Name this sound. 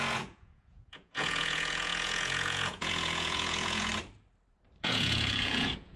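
winch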